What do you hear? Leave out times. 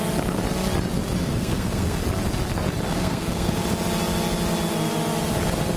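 Camera drone's motors and propellers running steadily, with heavy wind noise on the microphone.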